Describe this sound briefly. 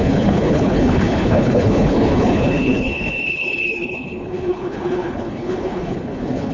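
Empty CSX coal train passing close by, its steel hopper cars rolling with a steady rumble and clatter of wheels over the rails.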